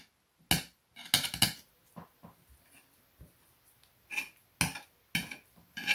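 Knife and fork clicking and scraping against a plate while cutting a thin pancake into pieces: a dozen or so short clicks in clusters, with a lull midway.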